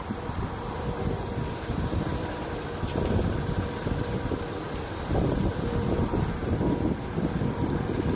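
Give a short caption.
Wind buffeting the microphone in uneven gusts, with a faint steady engine hum underneath.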